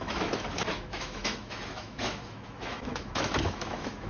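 Paper shopping bags rustling and crinkling as they are carried and handled, with a few sharp knocks in between.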